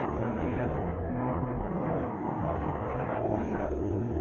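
ATV engine running at a steady pitch while riding, with a rushing noise over it.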